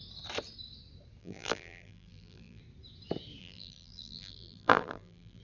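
Knife chopping vegetables on a makeshift chopping block, about five sharp, irregular strikes roughly a second apart, two of them close together a little past the middle.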